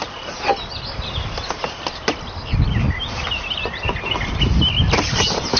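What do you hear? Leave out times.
Small songbirds chirping and singing over an open-air background.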